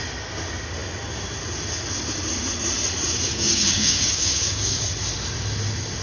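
Freight cars of a long mixed manifest train rolling past close by: a steady rumble and hiss of steel wheels on the rails with a repeated clatter as the trucks go by, swelling to its loudest about halfway through.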